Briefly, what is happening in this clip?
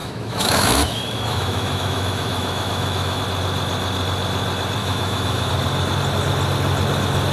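Case IH 2188 combine's diesel engine running steadily.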